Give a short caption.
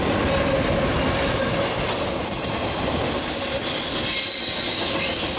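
Intermodal freight cars rolling past on curved track, a steady rumble with the wheels squealing in thin high tones and clacking over the rail joints.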